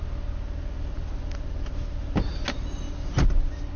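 2018 Jeep Cherokee's 60/40 split rear seatback being folded flat: a few sharp clicks, then the seatback lands with a loud thump about three and a half seconds in, over a steady low hum.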